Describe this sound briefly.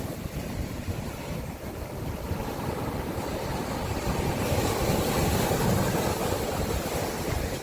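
Ocean surf breaking and washing over shoreline rocks, with wind buffeting the microphone.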